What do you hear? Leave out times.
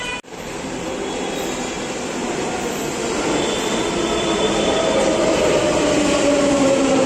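Delhi Metro train pulling into the platform: its rushing running noise grows steadily louder, and an electric motor whine glides down in pitch as it slows.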